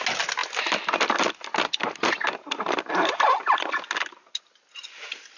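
Handling noise from the phone recording close-up as it rubs and knocks against a fleece jacket: a dense run of small clicks, scrapes and rustles that stops about four seconds in.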